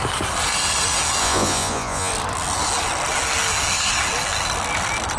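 Fixed-spool reel on a carp rod, its drag clicking rapidly and steadily as a hooked catfish pulls line off.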